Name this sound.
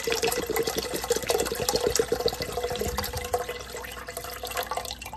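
pouring liquid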